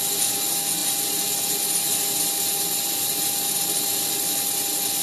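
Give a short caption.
Steady motor-like whir with a constant mid-pitched hum from the running avionics bench setup, the navigation computer and the indicator's servo-driven counters.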